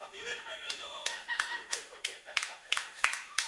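A small group applauding: scattered, irregular hand claps that grow thicker through the second half, with voices talking and laughing over them.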